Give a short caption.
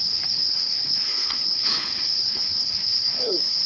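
A steady, high-pitched drone of insects calling in the forest, with a few short faint knocks or rustles.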